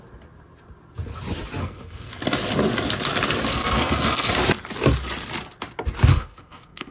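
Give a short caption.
A cardboard shipping box being opened by hand: packing tape tearing and cardboard scraping and knocking, in uneven bursts with short pauses.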